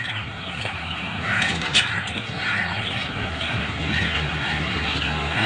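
Hand pump being worked, squeaking with short falling squeaks a couple of times a second, over a steady low rush of water running into a metal pot.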